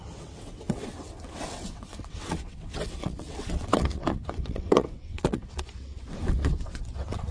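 Footsteps on gravel, irregular scuffs and knocks, with a few louder ones about halfway through, over a steady low rumble.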